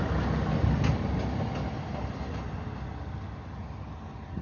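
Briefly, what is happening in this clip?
A train going past.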